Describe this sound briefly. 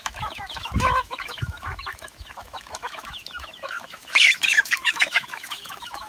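A flock of young chickens clucking and chirping continuously while pecking at feed on the ground, many birds calling over each other.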